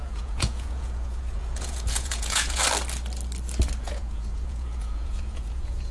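Foil trading-card pack wrapper crinkling and tearing open in a burst of about a second near the middle, with a few short sharp clicks before and after, over a steady low hum.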